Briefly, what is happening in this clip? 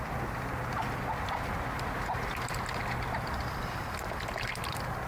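Domestic ducks drinking and dabbling at a water tub: small clicks and splashes of bills in the water.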